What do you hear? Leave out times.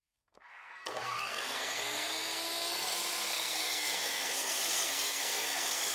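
Miter saw starting up and cutting through a maple board, a steady high whine with the noise of the cut.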